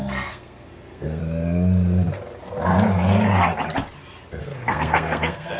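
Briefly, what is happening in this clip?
Dogs growling in play while tugging on a rope toy.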